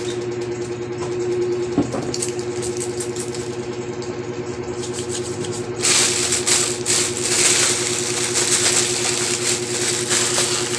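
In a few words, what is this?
plastic bag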